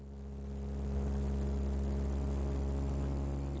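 Turboprop airliner's engines and propellers droning steadily, heard from inside the cabin: a deep hum with a steady stack of tones above it, fading in over the first second.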